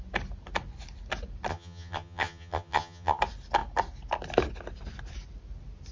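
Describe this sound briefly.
Small screwdriver turning the pivot screw of a folding knife.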